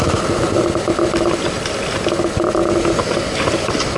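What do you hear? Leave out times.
Fishing reel winding in short spells, a low whirring hum with quick ticks, as a hooked fish is brought to the bank, with light splashing from the fish thrashing at the surface.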